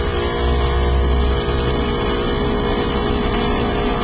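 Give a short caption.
Gibson air-conditioner outdoor condensing unit running: steady compressor hum with the condenser fan.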